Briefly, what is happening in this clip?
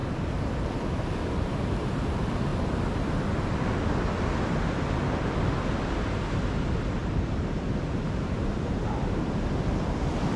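Sea surf washing onto a sandy beach as a steady, even noise, with wind buffeting the microphone.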